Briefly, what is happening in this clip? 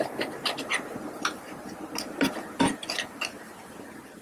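Pressed-powder eyeshadow being scraped out of its palette pans with a plastic spatula.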